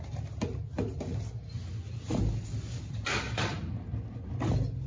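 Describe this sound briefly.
Hands unboxing a shrink-wrapped cardboard product box: the plastic wrap rustles and is pulled off, and the box lid is lifted open, with several sharp taps and scrapes along the way.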